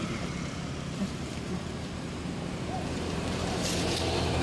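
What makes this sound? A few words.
vehicle engine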